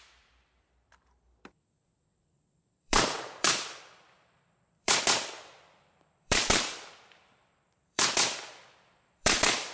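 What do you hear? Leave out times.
Suppressed gunshots from an AR-15 firing 55-grain M193 ball through a 3D-printed titanium PWS BDE 7.62 suppressor.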